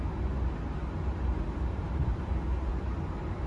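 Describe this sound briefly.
Steady flight-deck noise of an airliner rolling slowly on the runway after landing: a low rumble from the wheels and engines under a hiss of air.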